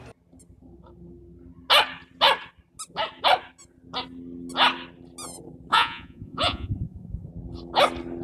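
A dog barking: about nine short barks at uneven intervals, starting about one and a half seconds in and stopping shortly before the end.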